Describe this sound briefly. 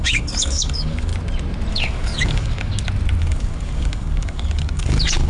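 A flock of Eurasian tree sparrows chirping: short scattered calls.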